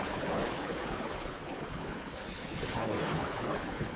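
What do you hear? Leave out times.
Surf washing on a beach, with wind rushing over the microphone; the noise swells and eases a couple of times.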